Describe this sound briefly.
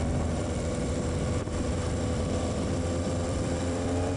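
Yamaha XS1100's four-cylinder engine running under way, with low wind rumble on the microphone.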